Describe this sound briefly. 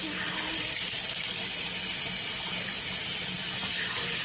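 Bathroom sink tap running hard, with water splashing as hands rinse cleanser off a face.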